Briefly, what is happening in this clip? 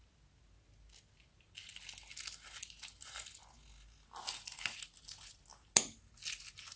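Plastic piping bags crinkling as they are squeezed to empty glitter onto clear slime: intermittent bursts of crisp rustling and crackling with scattered small clicks.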